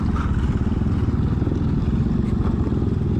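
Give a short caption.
Motorcycle engine running at low speed while riding.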